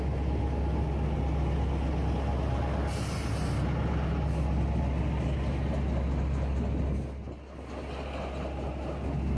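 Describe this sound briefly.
Diesel semi-truck running as it slowly pulls a belly-dump trailer that is dropping hot asphalt through its bottom gates.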